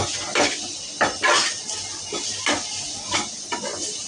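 Steel spatula scraping and knocking against a non-stick kadai while stirring mawa and sugar as it roasts, in irregular strokes a couple of times each second.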